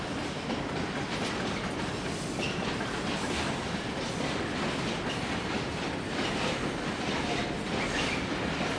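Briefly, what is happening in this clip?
Mixed freight train setting off from sidings and rolling past, its wagon wheels clattering over the rail joints in a steady stream of knocks.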